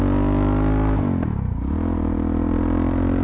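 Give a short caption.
Suzuki DR-Z400SM's single-cylinder four-stroke engine accelerating hard.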